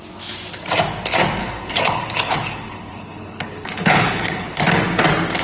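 A key is turned in the cylinder lock of a steel apartment entrance door, and the lock's bolts throw with a series of sharp metallic clicks and clacks. The clicks come in two bursts, the second louder.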